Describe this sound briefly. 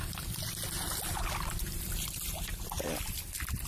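Footsteps sloshing and squelching through shallow water and mud on a tidal flat, with scattered small splashes over a low steady rumble.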